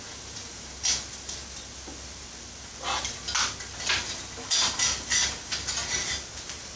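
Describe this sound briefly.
Light metal clinks, knocks and scrapes as a steel control cable with loose ferrules is pulled up through a steel steering column tube on a hooked wire.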